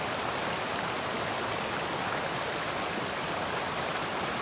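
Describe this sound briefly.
Mountain stream flowing: a steady, even rush of water.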